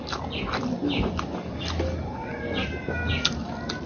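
Wet mouth clicks and lip smacks of someone eating rice and fish in sauce by hand, as a scatter of short sharp clicks. From about halfway a faint, drawn-out wavering cry sits in the background.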